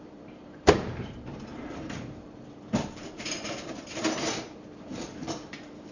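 A microwave door banged shut about half a second in, then a rattling clatter of metal cutlery as a kitchen utensil drawer is opened and rummaged through, with a few lighter knocks after.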